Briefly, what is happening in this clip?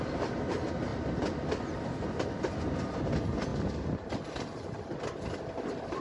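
Passenger train running at speed, heard from an open carriage doorway.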